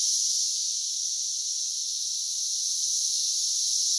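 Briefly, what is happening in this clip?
Brood X periodical cicadas singing in a dense chorus.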